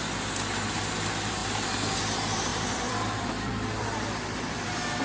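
Diesel engine of a SANY SY155W wheeled excavator running steadily under load as it digs and loads soil into a dump truck, a constant low engine drone.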